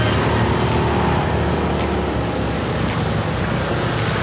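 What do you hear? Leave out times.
A motorcycle engine running at low speed, with the steady noise of cars and scooters crawling around it in congested traffic.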